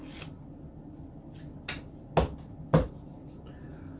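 A deck of playing cards being cut by hand, giving a few short sharp taps and clicks, the two loudest about two and a half and three seconds in.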